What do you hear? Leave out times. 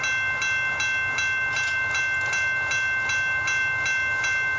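Railroad crossing warning bell ringing in a fast, steady rhythm, over a low rumble.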